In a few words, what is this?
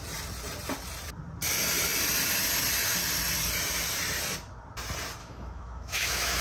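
aerosol spray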